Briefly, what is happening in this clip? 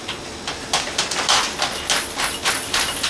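A newspaper being turned and folded.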